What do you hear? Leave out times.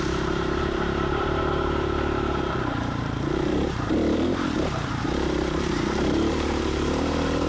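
KTM 500 dirt bike's single-cylinder four-stroke engine running under way at trail pace, mostly steady.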